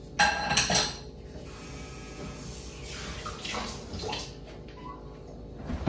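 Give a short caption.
Refrigerator being opened and rummaged in.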